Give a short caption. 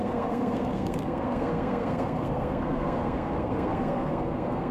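Seoul Metro Line 5 train running, heard from inside the carriage.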